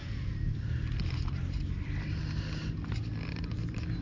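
Shimano SLX MGL baitcasting reel paying out line at the end of a cast, its spinning spool whirring and falling in pitch over the first half-second, over a steady low rumble.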